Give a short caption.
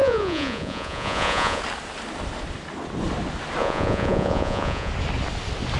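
Skis sliding and scraping over packed, tracked snow, with wind buffeting the microphone, as a skier unloads from a Doppelmayr detachable chairlift and skis away from the top terminal.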